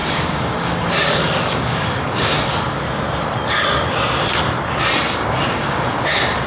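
A person breathing hard through strenuous exercise: short, sharp exhalations and gasps at irregular intervals, about one a second.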